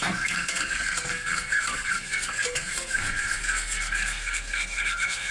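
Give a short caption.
Wire whisk beating a thin egg, oil and milk batter in a bowl.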